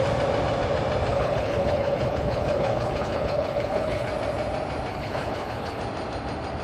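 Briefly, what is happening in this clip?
Hankyu electric train pulling away from the station, its motor whine rising slowly and steadily in pitch as it gathers speed.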